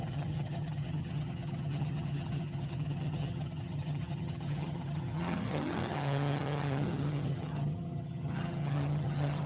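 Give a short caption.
Rock-bouncer buggy engine at full throttle, held at high revs throughout.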